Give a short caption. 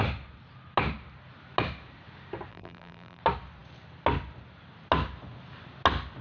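A wooden mallet knocking wooden wedges along a wooden boat's gunwale.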